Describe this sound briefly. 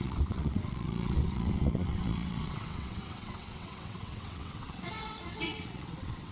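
Small motorcycle engines running and revving as riders weave slowly through a cone course.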